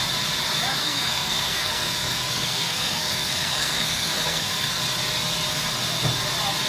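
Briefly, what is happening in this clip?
Large sawmill band saw running steadily as a log is fed into the blade: an even hiss with a steady high tone over it.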